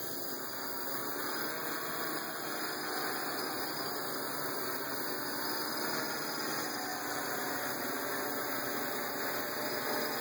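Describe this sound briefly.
A hexacopter's electric motors and propellers buzz steadily in flight, their pitch wavering up and down.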